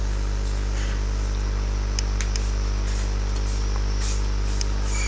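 Steady low electrical hum with hiss, a few faint clicks between about one and a half and four and a half seconds in.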